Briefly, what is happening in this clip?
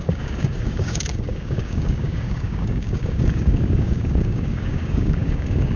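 Wind buffeting a chest-mounted action camera's microphone while a Cannondale Jekyll mountain bike rolls along dirt singletrack, with a low, steady rumble from the tyres and riding.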